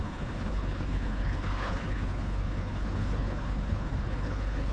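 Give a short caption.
Mercedes-Benz Actros L truck under way: a steady low engine drone mixed with tyre and road noise.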